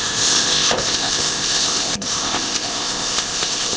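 Chopped onions, garlic and green chillies sizzling steadily in hot oil in a nonstick kadhai while being sautéed toward light brown, with a spatula stirring them and clicking against the pan a few times.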